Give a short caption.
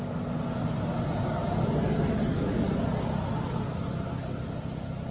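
A motor engine running.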